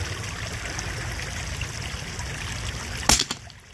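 A single sharp rifle shot fired through a scope about three seconds in, standing out against a low steady hiss; the recording drops almost to silence right after it.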